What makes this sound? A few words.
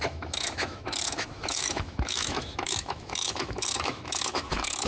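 ratchet wrench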